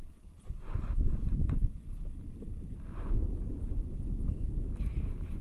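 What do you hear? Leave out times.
Low rumbling wind noise on the microphone over a small wooden boat, with a few sharp clicks and knocks of a spinning rod and reel being handled as a lure is cast and retrieved.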